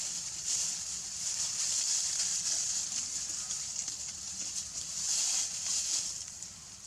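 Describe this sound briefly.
Dry leaf litter rustling and crackling as young monkeys move and forage through it, in several short bursts.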